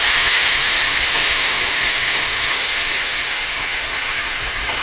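Hot oil and melting brown sugar sizzling in a frying pan as water is poured in and stirred with a wooden spoon: a steady hiss that slowly eases off.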